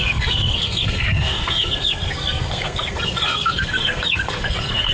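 A flock of month-old gamefowl chicks peeping: many short, high, overlapping calls, each dropping a little in pitch, keep on without a break over a low rumble.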